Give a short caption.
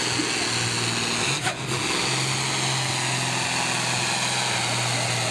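Ford 9600 pulling tractor's diesel engine running flat out under load while dragging a weight-transfer sled, a loud steady drone.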